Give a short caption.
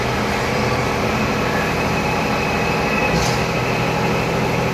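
Macpower V1366 vertical machining center milling under flood coolant: a steady machining hum from spindle and cutter, with several steady low tones and coolant spray.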